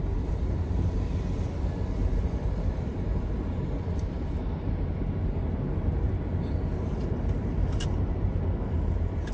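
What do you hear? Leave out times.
Steady low rumble of road and engine noise heard from inside a moving car's cabin.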